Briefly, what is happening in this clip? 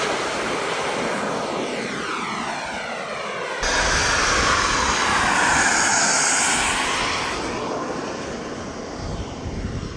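Small turbine engine of a T-1 RC model jet whining high and steady.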